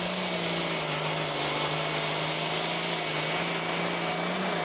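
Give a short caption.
Case IH MX285 hot farm pulling tractor's diesel engine running flat out under load, pulling the sled.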